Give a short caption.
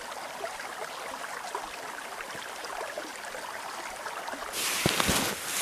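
A small stream trickling and gurgling through a gap in deep snow, a soft steady water sound.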